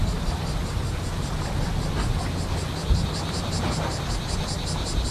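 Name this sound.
insect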